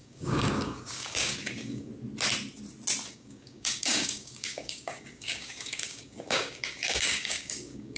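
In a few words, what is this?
plastic packaging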